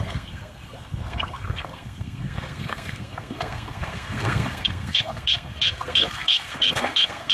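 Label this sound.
animal calls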